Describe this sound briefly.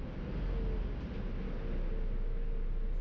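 Volvo B7R bus with a ZF EcoLife automatic gearbox driving along: a steady low diesel rumble with road noise.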